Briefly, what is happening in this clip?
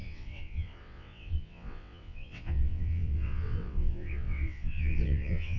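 Birds chirping and singing.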